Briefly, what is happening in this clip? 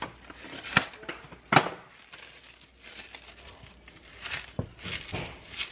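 Plastic cling wrap crinkling and rustling as it is handled and wrapped around a log of cookie dough, in irregular crackles with a few sharper snaps.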